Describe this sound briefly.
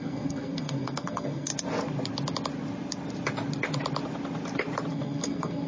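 Small hammer tapping a punch through cow leather to cut out a hydraulic jack seal: runs of quick, sharp taps with short pauses between, over a steady low hum.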